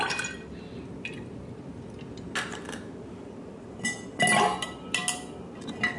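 Milk poured briefly from a carton into an insulated tumbler, then an ice cube dropped into the tumbler with a sharp clink just before four and a half seconds in, followed by a few lighter clinks and knocks from the plastic ice tray.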